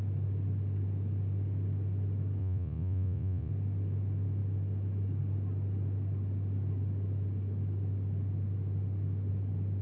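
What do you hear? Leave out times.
Turboprop airliner's engine and propeller droning steadily in flight, heard from inside the cabin: a loud, constant low hum that does not change.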